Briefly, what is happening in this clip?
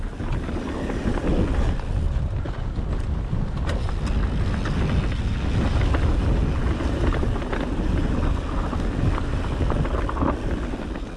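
Wind rushing over the microphone while a mountain bike rolls along dry dirt singletrack, with tyre noise and scattered small clicks and rattles from the bike.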